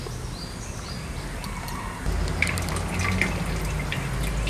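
Water dripping and trickling from a wire skimmer full of boiled banana flower back into the pot of cooking water. A low steady background rumble rises slightly about two seconds in.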